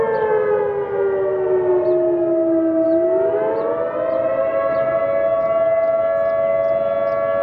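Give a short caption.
Civil defense warning siren sounding the attack signal, two notes at once.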